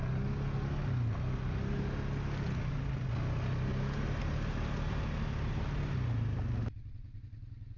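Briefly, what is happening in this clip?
ATV (quad) engine running on a gravel trail, its pitch rising and falling with the throttle.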